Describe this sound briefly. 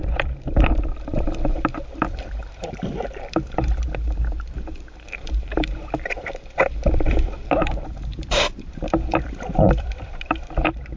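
Underwater sound picked up through an action camera's waterproof housing.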